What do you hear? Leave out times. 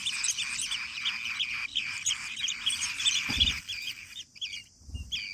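Asian green bee-eater nestlings calling in the nest.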